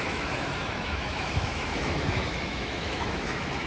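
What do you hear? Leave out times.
Steady outdoor noise of small waves washing at the edge of a surf lagoon, with wind gusting on the microphone as an uneven low rumble.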